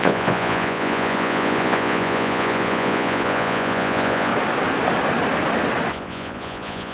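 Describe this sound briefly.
Shallow stream running over stones.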